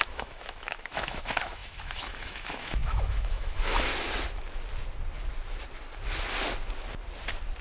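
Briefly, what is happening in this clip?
Rustling, crinkling and handling noises as camp bedding is laid out (spruce boughs, a reflective blanket and an inflatable sleeping pad), with footsteps and many small clicks and knocks.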